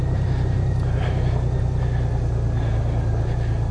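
2018 Honda Gold Wing's flat-six engine running at low speed in a steady low drone, with the tyres rolling over dirt and rocks, and a faint knock about a second in.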